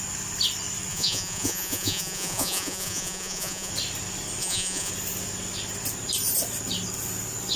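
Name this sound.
bird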